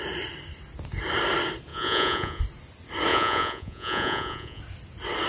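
A person breathing hard, about three breaths each drawn in and let out, spaced about two seconds apart.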